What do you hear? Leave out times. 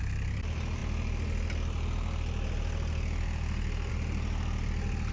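Tractor engine sound droning steadily at a low pitch.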